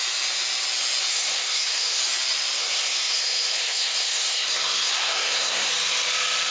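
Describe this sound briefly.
Angle grinder with a used flap disc grinding the inside of a Lodge cast iron skillet. The motor runs steadily with a rasping scrape, and its pitch sags and recovers several times as it is pressed into the iron.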